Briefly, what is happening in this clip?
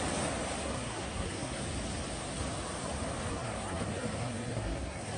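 Steady rushing noise of wind on the microphone and sea waves, with no distinct events.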